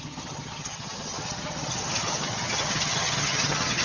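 Honda Rancher ATV's single-cylinder engine running as the quad pulls away over gravel, slowly growing louder.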